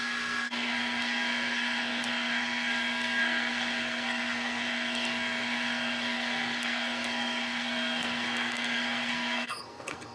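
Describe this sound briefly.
Electric ice cream maker running, its motor turning the paddle through the ice cream base with a steady hum.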